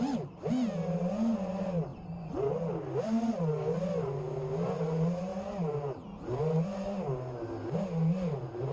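FPV drone's motors whining, the pitch rising and falling again and again with the throttle. Near the end the whine dies away and there is a single knock as the drone comes down in the grass.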